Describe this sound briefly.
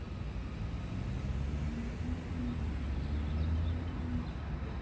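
Passing street traffic: a low rumble of car engines and tyres.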